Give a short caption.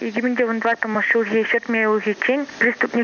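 Continuous speech throughout: a voice talking without a pause.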